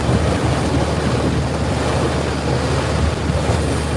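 Boat under way on open water: a steady low engine drone with wind buffeting the microphone.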